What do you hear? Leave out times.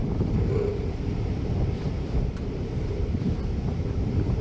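Scraping and rubbing of a grill being scrubbed clean, over a steady low rumble.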